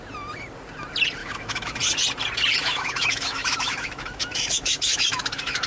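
A flock of caged budgerigars chattering, with many short high chirps and squawks overlapping and a few gliding calls.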